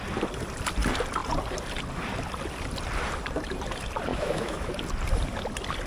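Kayak paddle dipping and splashing in lake water, a few strokes with water swishing and dripping, over a low rumble.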